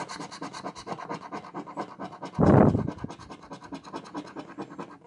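A metal coin scraping the latex coating off a paper scratch-off lottery ticket in rapid back-and-forth strokes, about eight a second. A short louder burst of noise comes about two and a half seconds in, and the scraping fades out near the end.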